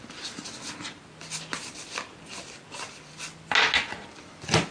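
Magic: The Gathering trading cards being handled and sorted by hand: faint soft rustles and small flicks, then two louder short rustles near the end.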